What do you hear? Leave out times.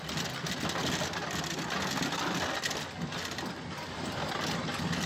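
Snail-ride car running along its rail track: the loud, continuous rattle of its wheels on the rails.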